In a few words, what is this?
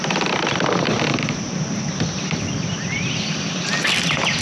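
ambience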